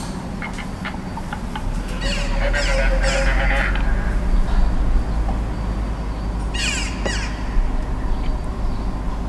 Borne Sulinowo, Polska - seller of gas bootles
Every day, between 7 and 8 this man is doing the rounds around the city. It sells gas bottles and by the voice informs people about this fact. It sounds like a mantra.
21 July 2015, ~07:00